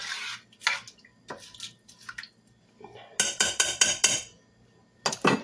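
A metal spoon clinking and scraping against the crock of a slow cooker as rice and liquid are stirred. A quick run of sharp clinks comes a little after halfway, and another knock comes near the end.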